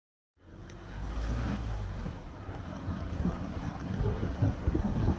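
Vehicle driving on a rough dirt road, heard from inside the cabin: a low engine and road rumble with irregular knocks and rattles. The sound starts suddenly about half a second in.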